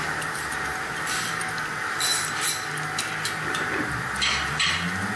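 Scattered light metallic clicks and clinks as a differential carrier with a limited-slip unit is turned by hand and lined up with the bolt holes on the ring gear. There are two sharper clicks near the end, over a steady low hum.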